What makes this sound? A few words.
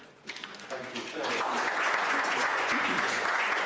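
applause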